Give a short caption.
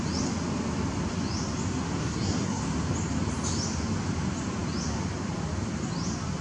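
Outdoor ambience.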